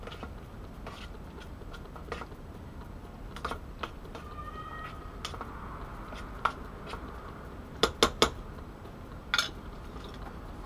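A spoon stirring baked beans and sausage in a pan, with scattered clicks of the utensil against the pan. Three sharp taps come in quick succession a little past the middle, and one more about a second later. A brief faint tone sounds about four seconds in.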